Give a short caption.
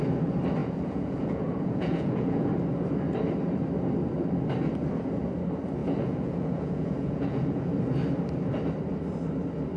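JR E231-series electric commuter train running at speed, heard from inside the car: a steady rumble of the running gear with frequent irregular clacks of the wheels over rail joints.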